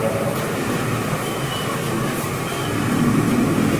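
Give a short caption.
A marker writing on a whiteboard.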